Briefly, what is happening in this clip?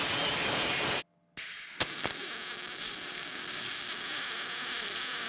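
Aluminum MIG welding arc from an HTP Pro Pulse 220 MTS welder: a steady hiss.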